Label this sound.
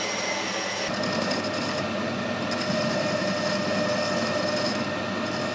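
band saw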